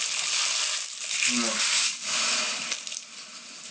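Crinkly foil trading-card pack wrappers being crumpled and gathered up by hand, a dense crackling rustle that eases off near the end.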